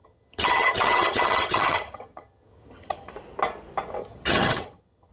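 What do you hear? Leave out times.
Power impact wrench running in three bursts on a blower rotor's gear retainer bolt.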